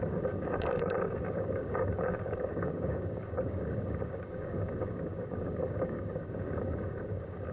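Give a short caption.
Manual wheelchair with a FreeWheel front-wheel attachment rolling on asphalt: a quiet steady rolling noise with frequent sharp clicks and rattles.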